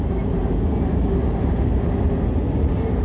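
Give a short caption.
Work train of rail-laden flat wagons rolling slowly out of a tunnel, pushed from behind by a DF4B diesel-electric locomotive still inside it: a steady low rumble of wheels on rails and the locomotive's diesel engine.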